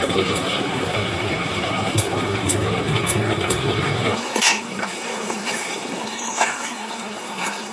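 Raw chicken pieces sizzling as they go into hot masala that has been fried until the oil separates, in a metal kadhai. A single sharp metal clink about four and a half seconds in.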